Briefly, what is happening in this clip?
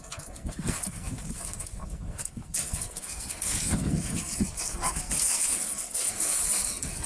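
Several large Kangal-type shepherd dogs moving about and play-wrestling on dry dirt.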